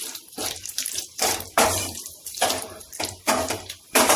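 A wooden spatula stirring a thick mash of potatoes and white peas in a nonstick pan: faint, uneven wet scraping and squelching strokes, about two a second.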